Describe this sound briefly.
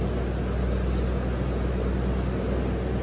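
Steady low machine hum.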